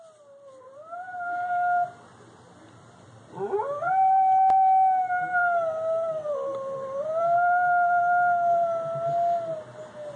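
A dog howling in response to sirens: a short howl, a brief pause, then a longer howl that rises, holds, dips and rises again before trailing off.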